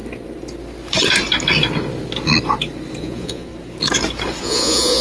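A cat biting and mouthing at a thick leather protective glove while the glove rubs against its fur: leather scuffing with a few sharp clicks, the loudest about half a second in, and a steadier rubbing hiss near the end.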